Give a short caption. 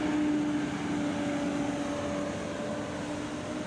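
An emergency vehicle's engine idles with a low hum. After a cut it gets louder and revs up.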